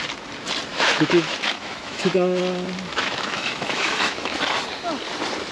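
Creek water running steadily, with a few short scuffs and knocks.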